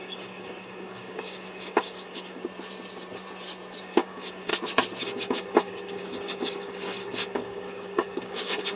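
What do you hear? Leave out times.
Hands kneading a flour-and-water dough on a floured countertop.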